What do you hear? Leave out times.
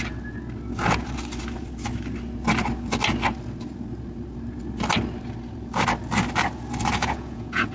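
Kitchen knife chopping bell peppers and onion on a cutting board.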